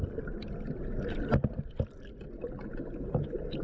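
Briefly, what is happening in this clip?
Water gurgling and sloshing close to the microphone, with many scattered knocks and clicks.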